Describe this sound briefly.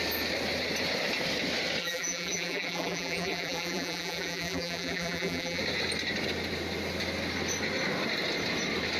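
Komatsu crawler bulldozer working: a steady diesel engine note under the squeal and clank of its steel tracks.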